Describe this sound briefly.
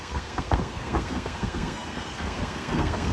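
Coaches of the Patna–Ranchi Jan Shatabdi Express running along the track, heard from an open doorway: a steady rumble and clatter of steel wheels on the rails, with wind buffeting the microphone.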